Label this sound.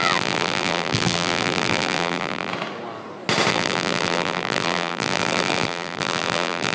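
gunfire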